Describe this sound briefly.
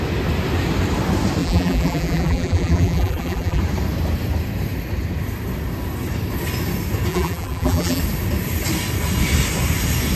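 BNSF freight train rolling past, steel wheels running on the rails with a steady rumble.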